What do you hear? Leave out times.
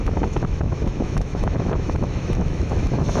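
Wind buffeting the microphone on the open deck of a tour boat under way, over the rumble of the boat and water rushing past the hull.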